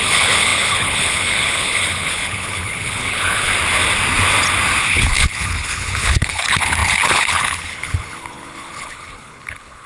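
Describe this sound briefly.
Wind and rushing water buffeting a helmet-mounted camera as a rider is towed over a boat's wake.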